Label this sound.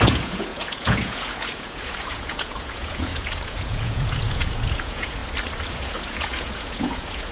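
wind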